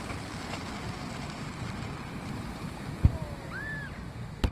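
Aerial firework shells bursting over the sea: a low boom about three seconds in and a sharper, louder bang near the end. Waves wash steadily on the shore throughout.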